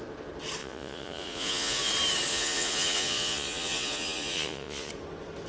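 Kobalt cordless drill running a 5/16-inch bit into a steel frame tube, the motor whirring steadily. The bit cutting the metal gives a wavering high squeal about one and a half seconds in and again near the end.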